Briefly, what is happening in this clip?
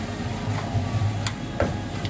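A frying pan of onions with milk and smoked haddock just tipped in, sizzling steadily while it is stirred. A few sharp clinks and knocks of utensil and dishes against the pan.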